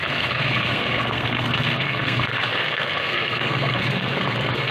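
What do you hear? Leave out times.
Pork adobo with tomato sauce and saba banana slices sizzling and bubbling in a metal pot: a steady crackling hiss.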